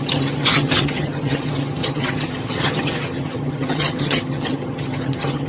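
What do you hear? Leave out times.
Bouquet wrapping paper rustling and crinkling as it is gathered and adjusted by hand, in irregular crackles, over a steady low hum.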